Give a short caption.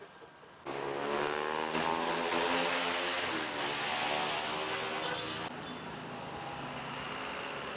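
Roadside traffic noise.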